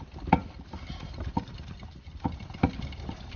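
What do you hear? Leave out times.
Clear plastic hamster exercise wheels turning as hamsters run in them: a steady low rumble with irregular clicks and knocks of the wheels rattling on their stands.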